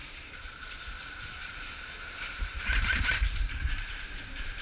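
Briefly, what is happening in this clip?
Airsoft gunfire in an indoor arena.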